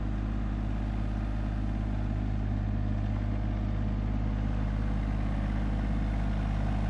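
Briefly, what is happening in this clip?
TYM T25 compact tractor's three-cylinder diesel engine running steadily at an even, low speed.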